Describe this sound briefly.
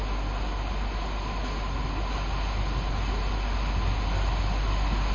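Steady low rumble with an even hiss over it, with no distinct separate sounds standing out.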